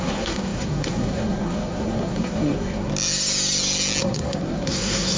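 Boat's outboard motor running steadily at trolling speed. About three seconds in, a loud high hiss lasts under two seconds.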